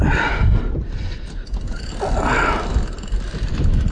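Spinning reel working against a hooked tuna: the reel's gears and mechanism ticking and whirring, in two spells, one at the start and one about two seconds in.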